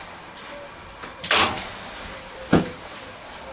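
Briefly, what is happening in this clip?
A staple gun driving staples through insulation into timber rafters.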